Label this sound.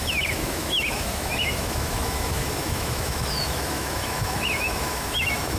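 bird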